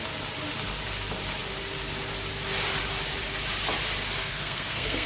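Rice and chopped peppers sizzling in a hot frying pan while rice is scraped in from a bowl and stirred with a wooden spoon. The sizzle is a steady hiss that swells a little about two and a half seconds in.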